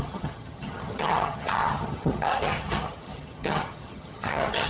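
Cloth wiping and rubbing over a leather sofa while its cushions are handled: a run of short swishing rubs, with a single knock a little after two seconds in.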